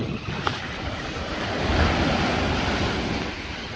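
Surf breaking and washing up the beach, swelling to its loudest about two seconds in and then easing, with wind buffeting the microphone.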